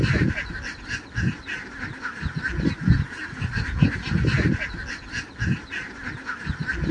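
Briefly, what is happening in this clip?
A large flock of domestic ducks quacking together in a dense, unbroken chatter of overlapping calls.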